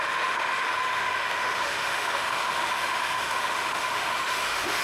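Raw chicken breasts being laid into hot olive oil in a nonstick skillet, frying with a steady sizzle. A few light clicks of the tongs sound against the pan.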